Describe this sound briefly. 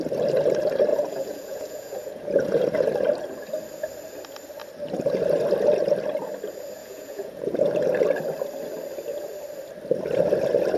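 Scuba diver breathing through a regulator.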